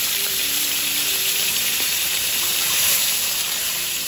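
Freshly poured soy-based teriyaki sauce sizzling steadily in a hot frying pan with sliced onions. Near the end a wooden spatula stirs it through the sauce.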